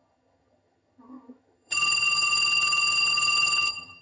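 Telephone ringing: a single ring about two seconds long. It starts about halfway through, after near silence, and stops just before the end.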